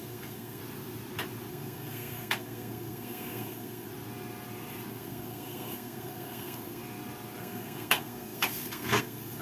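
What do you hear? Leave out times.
Steady hum of a room air conditioner.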